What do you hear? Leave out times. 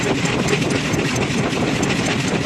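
Heavy forging machinery running with a steady drone.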